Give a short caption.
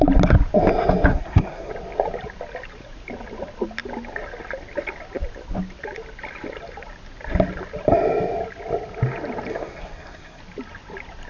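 Muffled underwater noise heard through a GoPro Hero3's waterproof housing.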